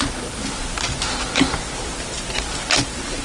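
Trading cards handled and flipped through by hand: a few faint, sharp clicks as card edges snap against one another, the loudest about two and a half seconds in.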